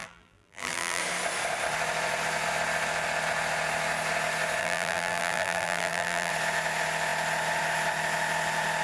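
Cordless jigsaw cutting through plywood: after a short burst right at the start, the saw starts about a second in and runs steadily, its blade sawing up and down through the sheet.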